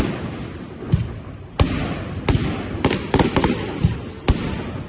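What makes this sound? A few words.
fireworks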